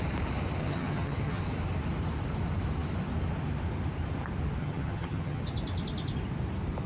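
Outdoor ambience with a steady low rumbling noise and a bird calling in quick runs of high chirps, twice. Near the end it switches to the even rush of water spilling over a small stone weir.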